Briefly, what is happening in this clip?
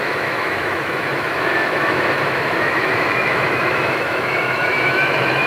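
Jet engines of a Hawker Siddeley Trident airliner spooling up before takeoff.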